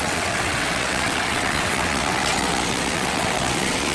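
River rapids rushing close by: a steady, even noise of whitewater running over rocks.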